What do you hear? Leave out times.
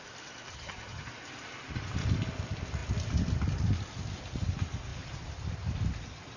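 Heavy rain pouring down.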